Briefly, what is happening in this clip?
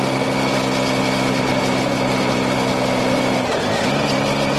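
Triumph Tiger 800XC's three-cylinder engine running steadily under way, with wind rush on the microphone.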